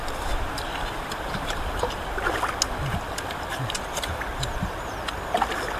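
Water sloshing and splashing close by, over a steady low rumble.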